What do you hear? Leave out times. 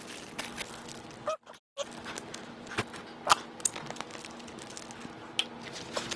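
Duct tape being pulled, torn and pressed tightly around a bicycle frame tube: irregular crackling and tearing.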